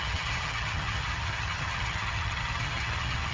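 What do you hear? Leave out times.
Motorboat under way: steady engine and wind rumble on the boat-mounted camera's microphone.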